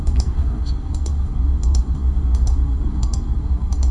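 Computer mouse button clicking, a quick pair of clicks about every three-quarters of a second, six times, each placing a point on a curve being drawn. A low steady hum runs underneath.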